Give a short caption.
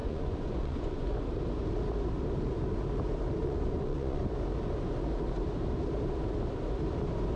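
Steady rumble of bicycle tyres rolling on a coarse chip-seal road, mixed with wind buffeting the microphone as the bike moves along.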